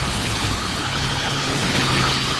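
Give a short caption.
Cordless string trimmer's electric motor whining steadily as it cuts weeds, its pitch wavering a little with the load, with a few sharp ticks from the line striking something.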